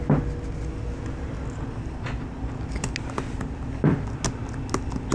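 A capuchin monkey tapping and slapping the keys of a MacBook Pro keyboard: scattered, uneven key clicks with a few harder slaps. There is a short, louder noise near the end.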